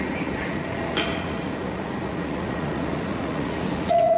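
Steady hum of a stopped New York City subway car at the platform, then about four seconds in a loud single-pitched chime: the door-closing signal, just before the doors slide shut.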